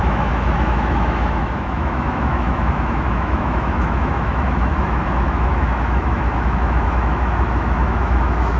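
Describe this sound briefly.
Steady cabin noise of an Airbus A330-300 in flight: an even rush of engine and airflow noise over a strong low rumble.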